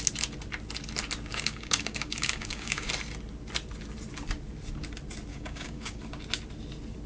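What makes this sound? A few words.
plastic sleeve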